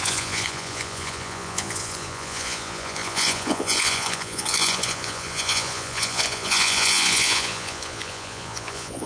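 Dry fallen leaves rustling and crunching in irregular bursts as monkeys move about on them, loudest about seven seconds in.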